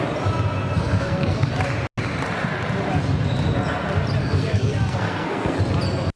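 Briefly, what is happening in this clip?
Several basketballs bouncing on a hardwood court during warm-up, with a steady hubbub of voices echoing in a large sports hall.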